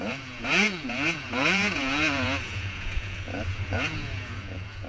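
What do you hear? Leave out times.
85cc two-stroke motocross bike's engine revving hard through the gears, its pitch climbing and dropping again and again as the rider works the throttle.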